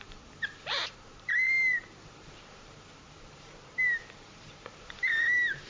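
A newborn kitten mewing: four thin, high-pitched cries, two brief and two about half a second long, with a short rustle about a second in.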